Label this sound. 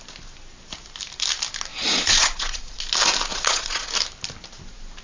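card pack wrapper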